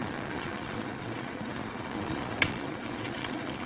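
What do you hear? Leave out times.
Aostirmotor S17 e-bike on the move: a steady motor hum over tyre and wind noise.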